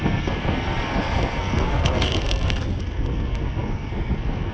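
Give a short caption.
Steady rumble from inside a moving vehicle, with a constant hum and frequent small rattles and clicks.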